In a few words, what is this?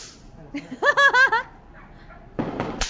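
bang snap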